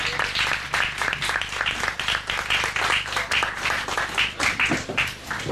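Audience and panel applauding, many hands clapping; the applause thins out and dies away near the end.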